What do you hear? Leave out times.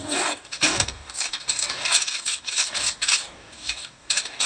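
A metal nut spun by hand along a threaded rod, a quick run of metallic clicks and rasping, with small parts handled on a workbench.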